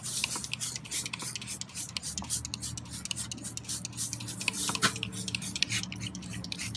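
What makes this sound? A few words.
spray bottle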